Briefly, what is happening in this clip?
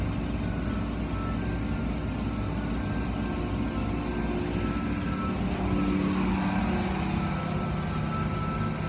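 Automatic tunnel car wash running: the steady rumble and wash of spinning brushes and water sprays, heard through the glass of the viewing window.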